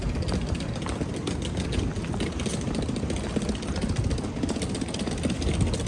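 City street ambience: a steady low engine rumble with many small clicks and taps over it.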